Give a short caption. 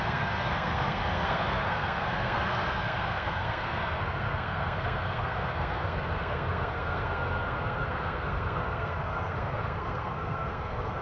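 Airbus A350-900's Rolls-Royce Trent XWB engines through a landing: a steady engine hum on short final.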